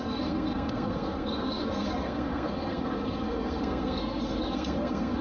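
Small birds chirping in quick runs of short calls, three bursts of several chirps each, over a steady background hum.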